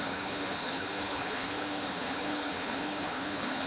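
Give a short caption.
Pneumatic carving hammer chiselling a marble block.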